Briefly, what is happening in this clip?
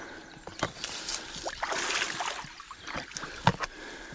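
A hooked Atlantic salmon splashing and thrashing at the water's surface near the bank while it is played on the line, with a few sharp knocks close to the microphone.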